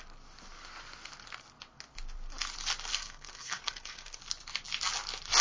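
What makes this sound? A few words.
card pack wrapper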